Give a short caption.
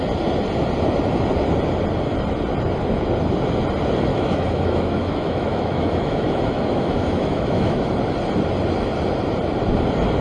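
Rough ocean surf washing and breaking against a rocky shore: a steady, unbroken rush of water, with wind buffeting the microphone as a low rumble underneath.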